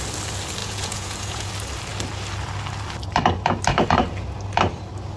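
Liquid being poured into a hot non-stick frying pan of shredded meat, with a faint steady sizzle. About three seconds in, a silicone spatula stirring the mixture clicks and taps against the pan in a quick cluster, with one more tap a second later.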